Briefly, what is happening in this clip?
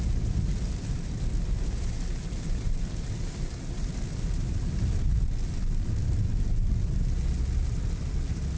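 Inside a car driving on a wet highway in heavy rain: a steady low rumble of the car and its tyres on the wet road, with a hiss of rain on the windshield and body.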